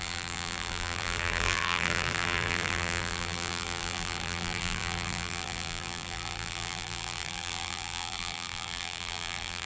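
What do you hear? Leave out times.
Road traffic going by, a steady rumble and hiss.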